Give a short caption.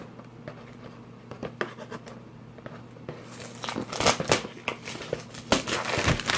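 Plastic shrink-wrap being slit and peeled off a game box, crinkling and crackling.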